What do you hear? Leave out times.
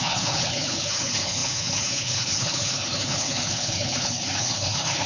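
Gas torch flame burning with a steady hiss inside the bore of a stripped induction-motor stator core.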